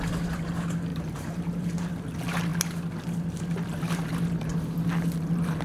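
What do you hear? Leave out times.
A steady low engine hum runs throughout, under a few sharp clicks and handling noises from pliers working a hook out of a small blue catfish.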